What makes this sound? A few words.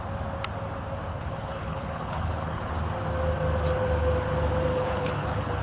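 motor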